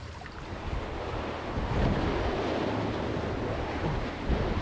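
Wind buffeting the microphone over a steady wash of sea water, growing louder about a second in.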